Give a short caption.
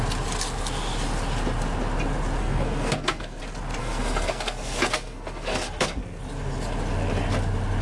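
Wind buffeting the microphone: a loud, steady rush with a low rumble, broken by scattered sharp clicks and knocks.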